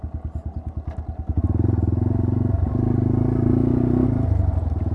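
2014 Yamaha TW200's air-cooled single-cylinder four-stroke engine running as the bike rides along. It gets louder about one and a half seconds in, holds there, and eases off slightly near the end.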